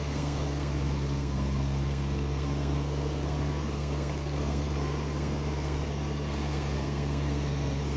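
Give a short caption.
Large band sawmill's drive machinery running with a steady, loud low hum.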